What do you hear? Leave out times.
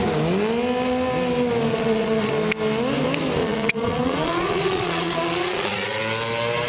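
Motorcycle engine held at high revs, loud.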